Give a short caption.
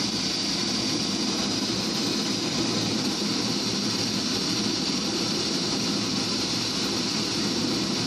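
LPG torch burner flame burning with a steady hiss and low rumble, its gas metered by a PID-driven proportional valve.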